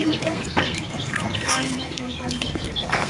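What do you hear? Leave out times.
Birds chirping in short repeated calls, with a few faint clicks.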